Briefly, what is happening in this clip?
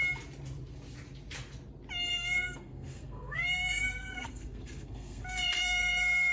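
Domestic cat meowing repeatedly: about seven meows of varying length.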